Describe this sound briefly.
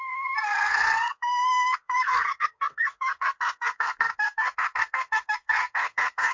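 Junglefowl hen calling: a rising drawn-out note, a harsh squawk.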